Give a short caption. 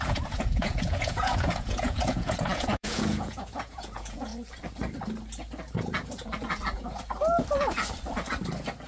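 Chickens calling.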